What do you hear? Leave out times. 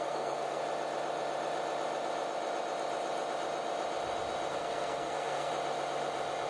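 Small electric water pump motors of radio-controlled model fire trucks running with a steady whine as their roof monitors spray foam and water.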